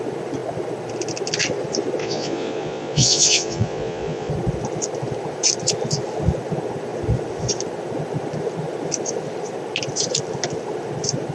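Scattered small clicks and scratches of burlap, lace and a hot glue gun being handled and pressed together by hand, over a faint steady hum.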